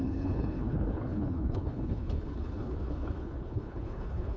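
Bass boat under way: wind buffeting the microphone over the rumble of the hull on the water and the outboard motor. The motor's steady hum stops about a second in, and the rush of wind and water slowly eases.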